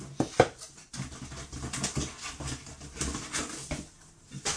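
Packing paper rustling and crinkling as items are pulled out of a cardboard box, with two sharp knocks about half a second in.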